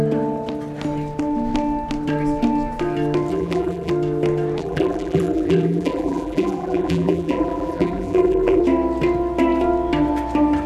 Murano, Venezia, Italie - Hang Drum in Murano
A man playing Hang Drum in Murano, Zoom H6